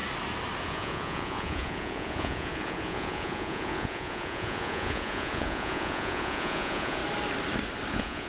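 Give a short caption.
Downtown street traffic: cars passing on wet pavement, with wind on the microphone.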